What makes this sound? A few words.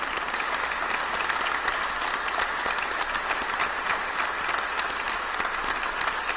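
applause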